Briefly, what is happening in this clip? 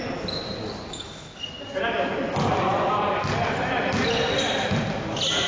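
Basketball game in an echoing sports hall.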